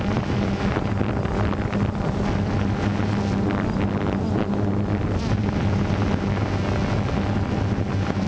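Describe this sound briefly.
DJI Phantom 2 quadcopter's motors and propellers humming steadily, heard close up from the camera slung beneath it, with wind rushing over the microphone.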